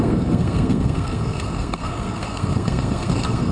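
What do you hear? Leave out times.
Steady, low city street noise heard from a handlebar-mounted camera on a moving bicycle: road and traffic rumble from nearby cars and trucks, swelling and easing as the bike moves through traffic.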